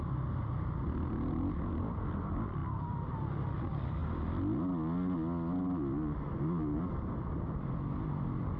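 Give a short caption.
Motocross bike engine heard from the rider's own onboard camera, running hard at race pace over a rush of wind. The revs climb and drop several times as the rider works the throttle and gears.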